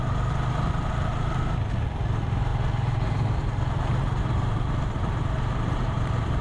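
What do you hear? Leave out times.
Motorcycle engine running steadily at cruising speed, heard from the rider's seat.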